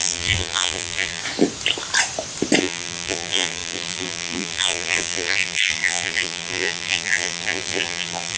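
Chewing a frozen sponge block: irregular, crisp crunches and bites, the loudest a sharp crunch about five and a half seconds in.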